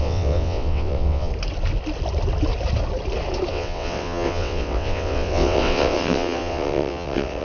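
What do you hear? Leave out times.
Small lake waves lapping and gurgling against shoreline rocks, with a steady low rumble of wind on the microphone.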